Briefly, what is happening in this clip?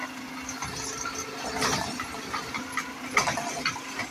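Mack automated side-loader garbage truck running with a steady hum while its hydraulic arm handles a trash cart, with a series of knocks and clanks.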